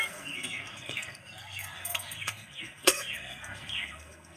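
Whole spices (bay leaves, cardamom and cloves) crackling and sizzling in hot ghee and oil in a steel kadai, starting the moment they go in. A metal spatula knocks against the pan about three seconds in and again near the end.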